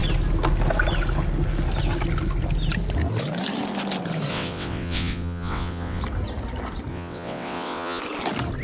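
Wet rice tipped by hand into a large aluminium pot of boiling chicken biryani liquid, the grains pattering and splashing into the water in irregular handfuls.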